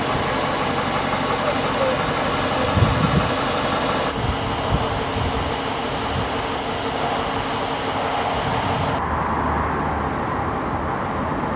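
Dodge Charger patrol car's engine idling with a steady hum, with a few low thumps about three seconds in.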